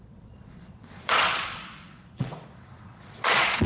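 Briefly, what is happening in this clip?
Baseball bat striking balls again and again in an indoor batting cage.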